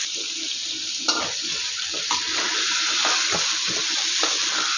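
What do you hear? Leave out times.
Eggplant strips sizzling in hot oil in a kadai while a spatula stirs and turns them. Scattered taps and scrapes of the spatula on the pan sound over the steady hiss.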